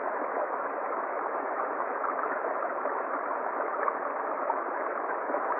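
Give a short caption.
A small forest brook trickling over stones, giving a steady, even rush of water.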